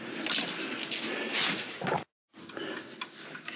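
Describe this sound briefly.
Small metallic clicks and scrapes of wrenches working the valve rocker-arm adjuster and lock nut on a Honda EU3000i generator engine, as the intake valve lash is set and locked.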